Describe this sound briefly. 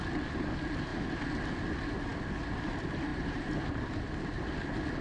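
Steady wind rush over the microphone of a camera on a racing bicycle at speed, mixed with tyre and drivetrain hum from the bike, and a few faint clicks.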